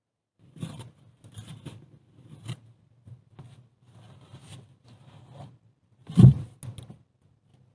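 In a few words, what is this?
chopping and digging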